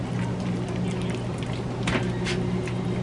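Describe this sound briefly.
Thick, wet chicken pot pie filling being scraped with a rubber spatula out of a stainless steel bowl into a foil pan: soft squishy plops and scrapes with a few sharp taps, over a steady low hum.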